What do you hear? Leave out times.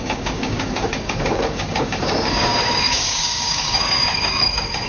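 Diesel railcar running at low speed, heard from inside the driver's cab: a steady, evenly ticking engine and wheel noise.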